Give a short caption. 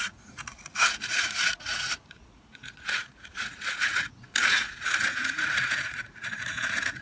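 Steel hand edger scraping along the edge of fresh, wet concrete in repeated back-and-forth strokes with short breaks, rounding off the slab's edge against the formwork.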